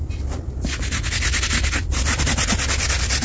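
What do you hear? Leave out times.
Rubbing noise with a few short breaks.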